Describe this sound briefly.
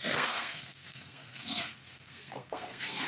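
Camper-van blackout blind fabric swishing across the table as it is rolled by hand onto its spring-loaded metal roller tube, winding up the return spring.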